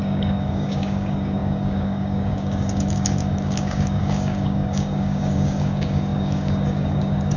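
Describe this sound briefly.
Cats crunching dry kibble from stainless steel bowls: many small, irregular crunches, with a few sharper clicks. A steady low hum runs underneath.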